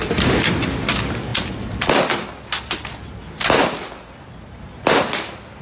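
Gunfire: about ten sharp shots fired irregularly, some in quick clusters, with three louder reports, each ringing on briefly, about two seconds in, near four seconds and about five seconds in.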